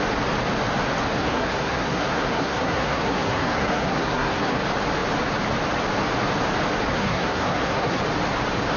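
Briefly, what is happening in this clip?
Steady, dense rainfall: an even hiss with no change in level.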